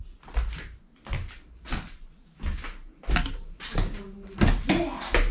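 Footsteps on a hard plank floor, about one and a half steps a second, as a person walks from one room to the next.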